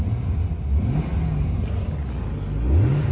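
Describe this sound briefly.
1995 Chevrolet Corvette's LT1 5.7-litre V8 idling.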